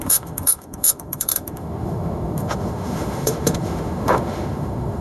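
Sharp metal clicks and clinks from a wrench and square drain-plug key working the sump drain plug: a quick run of clicks in the first second and a half, then a few single clicks.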